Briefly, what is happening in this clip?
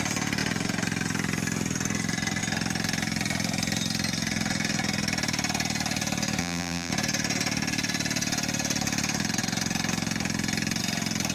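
Crawler rock drill drilling into rock, running steadily and loudly without a break, with compressed air blowing the rock dust out of the hole.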